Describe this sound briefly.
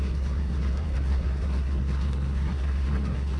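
Log truck's engine idling steadily.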